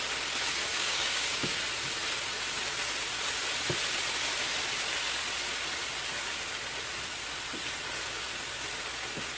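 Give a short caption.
Diced chicken sizzling in a frying pan while it is stirred with a wooden spatula, with scattered light taps of the spatula on the pan. The sizzle slowly dies down.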